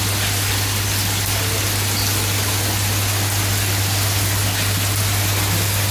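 Steady splashing and bubbling of water circulating in a large aquarium, over a steady low electrical hum.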